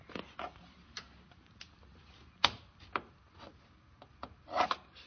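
Irregular clicks and knocks of hands and a plier tool on hard plastic trim as push-pin rivets are worked out of the plastic cover panel over the grille. The sharpest click comes about two and a half seconds in, and a few come together near the end.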